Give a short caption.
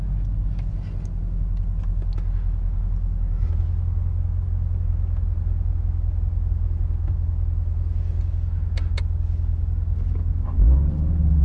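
Corvette C7 Stingray's 6.2-litre naturally aspirated direct-injection V8 running under way with a deep, steady drone.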